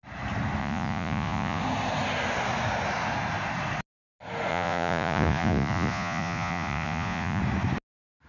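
Heavy lorries and other traffic passing close by on a road: steady loud engine and tyre noise with a low hum. It is broken twice by short gaps of silence.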